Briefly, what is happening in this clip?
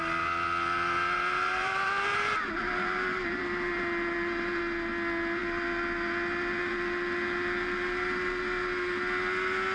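BMW S1000RR superbike's inline-four engine at speed on track, with wind rush.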